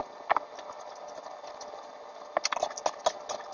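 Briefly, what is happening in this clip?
Handheld corn kernel peeler scraping kernels off a raw cob, the cut kernels pattering onto a cutting board: faint runs of quick crackling clicks, one burst per stroke, with short pauses between strokes.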